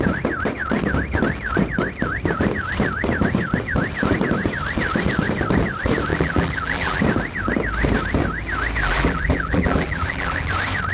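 Fireworks crackling and popping in dense volleys, with a car alarm warbling up and down several times a second throughout.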